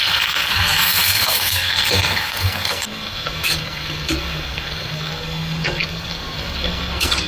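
Green beans and sliced vegetables sizzling in a hot wok as a metal spatula stirs them, with sharp clinks of the spatula against the pan. The sizzle is loud at first and drops to a lower level about three seconds in.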